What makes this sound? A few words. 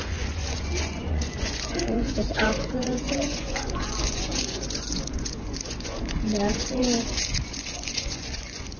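voices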